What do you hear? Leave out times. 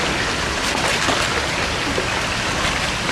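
Food sizzling and steaming in a wok over a wood fire: a steady hiss with a few sharp crackles and pops.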